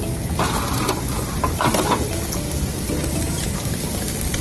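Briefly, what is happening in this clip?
Meat sizzling on a barbecue grill, a steady crackle.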